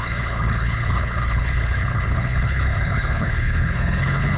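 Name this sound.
motorcycle engine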